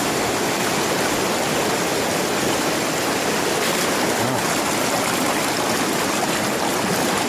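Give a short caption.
Shallow river rushing over boulders in rapids, a steady wash of fast-flowing water.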